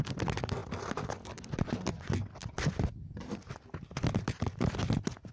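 A just-landed pike thrashing in the boat: rapid, irregular knocks and slaps in three bouts.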